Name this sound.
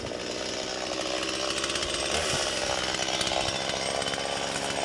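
chainsaw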